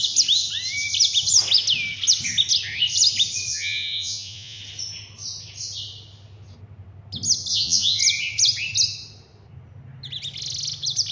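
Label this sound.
finch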